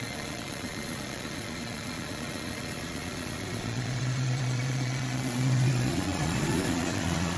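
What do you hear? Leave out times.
1994 Ford Mustang GT's 5.0-litre V8 on a chassis dyno in a baseline power run in third gear: running steadily.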